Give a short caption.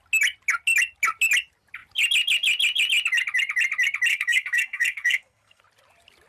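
Yellow-vented bulbul (trucukan) calling: runs of rapid, repeated bright chirps.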